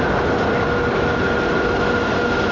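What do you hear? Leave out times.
An EF81 electric locomotive hauling a container freight train past, with a continuous rumble of wheels on the rails.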